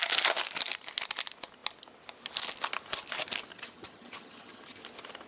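Foil wrapper of a trading-card pack being torn open and crinkled. The crinkling is dense for the first second or so, then thins to scattered crackles and clicks that fade out about four seconds in.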